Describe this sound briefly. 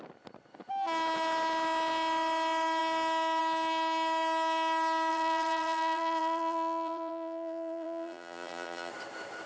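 A GT22 diesel locomotive's horn sounds two long blasts.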